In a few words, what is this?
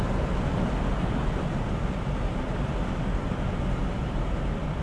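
car engine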